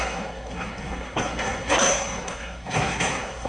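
A dog's paws knocking and scraping on a wire crate as it reaches up for a bone, with a few light metallic rattles: one at the start, one about one and a half seconds in and a smaller one about two and a half seconds in.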